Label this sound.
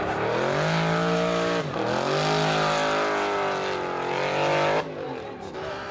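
drift car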